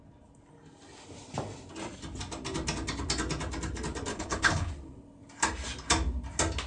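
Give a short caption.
A tin-foil impression picking tool rattling and clicking in the keyway of a Securemme K22 euro cylinder lock as it is rocked back and forth.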